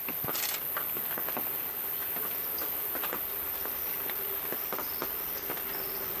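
A steady, very high-pitched drone of forest insects, with scattered light clicks and ticks throughout. A faint steady low hum comes in about three and a half seconds in.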